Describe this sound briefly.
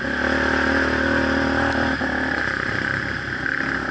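Quad (ATV) engine heard from on board, revving up and down with the throttle as it rides a rough dirt trail, with clatter from the bumps.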